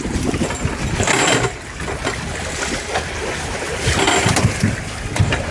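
Wind buffeting the microphone on a small boat at sea, a low rumble with scattered knocks and two short hissing bursts about one and four seconds in.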